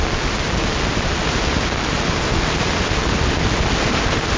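Steady hiss with a low rumble: the background noise of an old film soundtrack, with no other sound.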